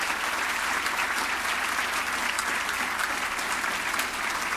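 Audience applauding steadily, a dense patter of many hands clapping, welcoming a speaker who has just been introduced.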